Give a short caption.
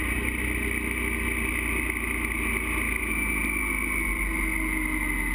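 Motorcycle engine running under steady riding with heavy wind rush, heard from the moving bike; the engine note rises and falls slowly as the throttle changes through a string of curves.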